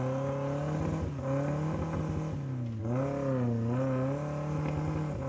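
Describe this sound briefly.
Suzuki off-road 4x4's engine revving under load as it crawls through a deep muddy rut.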